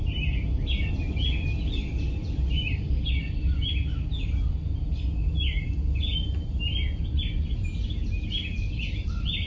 Soundscapes > Nature
Birds in the Morning-Nature Sounds
This soundscape captures a 5 minute field recording of Midwestern American birds in the Springtime morning.
Peaceful, Birds, Field-recording, Birdsong, MidwesternBirds, MorningBirds, Nature, Morning